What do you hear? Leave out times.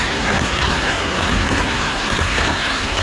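HO scale model train, an E5 series Shinkansen, running on Kato Unitrack viaduct track.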